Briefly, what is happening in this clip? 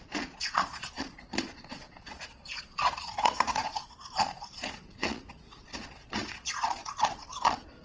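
Clear hard ice being bitten and chewed.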